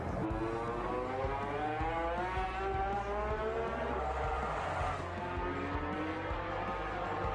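MotoGP racing motorcycle engine at full throttle, its pitch climbing steadily, falling away sharply about four and a half seconds in, then climbing again.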